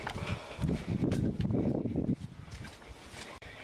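Handling noise from a large, heavy cardboard box being carried on the shoulder. A run of irregular rustles and knocks lasts about a second and a half from about a second in, then it goes quieter.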